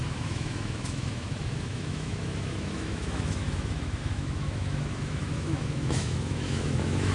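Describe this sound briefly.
Steady low rumble of motor traffic.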